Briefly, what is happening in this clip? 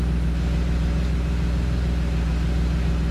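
2003 Mazda6s 3.0-litre V6 idling steadily through an aftermarket exhaust: MSDS shorty headers, Y-pipe and mid-pipe with a Vibrant high-flow metal-core catalytic converter, heard at the tailpipe.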